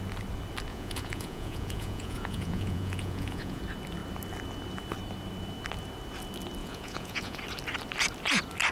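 A cat eating flakes of boiled carp off a plastic plate close up: small scattered chewing clicks, then a quick run of about five louder chewing and licking noises near the end.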